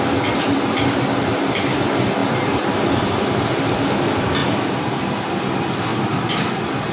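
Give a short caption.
Metal spatula scraping and clinking against a steel wok as fried rice is stir-fried: about a dozen short sharp clinks, irregularly spaced, over a steady loud rushing roar.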